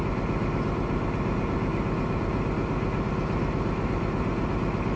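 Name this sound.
train engine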